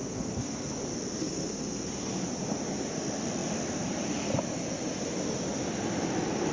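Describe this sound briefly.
Surf washing onto a beach, with wind on the microphone: a steady, even rush of noise.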